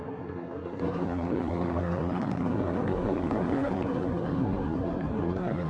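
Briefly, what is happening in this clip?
Helicopter in flight: steady engine tones under a fast, even beating of the rotor blades.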